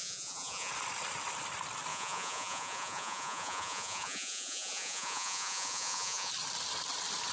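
Narrow waterfall splashing down a cliff face, a steady hiss of falling water and spray heard from right at its foot.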